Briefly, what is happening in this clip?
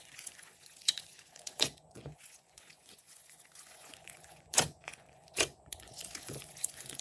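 Glossy slime loaded with sequins and glitter being mixed, stretched and pressed by hand, giving sticky crackling and sharp pops and clicks in irregular bursts.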